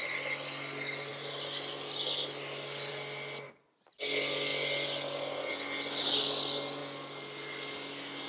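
Electric pressure washer running, a steady motor hum under the hiss of its spray, as a spray-on liquid wax is put onto a car's wet paintwork. The sound stops briefly about three and a half seconds in, then carries on.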